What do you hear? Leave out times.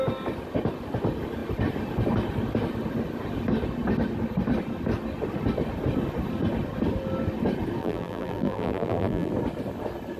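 Train wheels clattering over the rail joints in a dense run of knocks.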